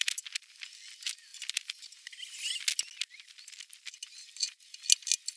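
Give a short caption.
Light, irregular clicks and taps of hardwood trim slats being handled and set against a glossy black table base, with a few faint squeaks.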